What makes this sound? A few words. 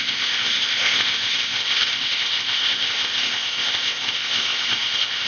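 welding arc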